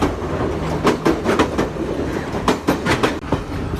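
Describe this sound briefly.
Passenger train coaches passing close by, their wheels clattering over the rail joints over a heavy rumble.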